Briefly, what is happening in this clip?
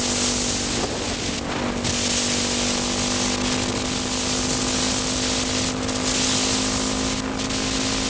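Honda XR650L's single-cylinder four-stroke engine running at a steady cruise on the road, under heavy wind noise on the microphone.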